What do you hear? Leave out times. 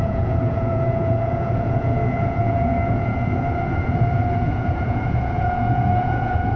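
Berlin S-Bahn class 485 electric train heard from inside the car, over a steady low rumble of the running gear. Its drive whine climbs slowly and steadily in pitch as the train picks up speed.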